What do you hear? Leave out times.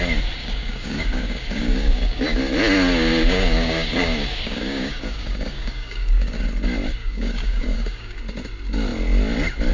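A KTM enduro dirt bike's engine, heard from the rider's helmet, revving up and down again and again as it is ridden hard along a woods trail, with occasional knocks from the bike over rough ground.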